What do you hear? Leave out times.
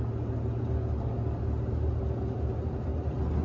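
Diamond DA40 NG's turbo-diesel engine and propeller running at takeoff power, heard inside the cabin as a loud, steady drone through the takeoff roll and climb-out.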